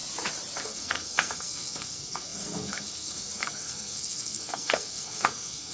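Crickets chirping in short high trills over a steady hiss, with irregular footsteps and scuffs of people hurrying away on foot.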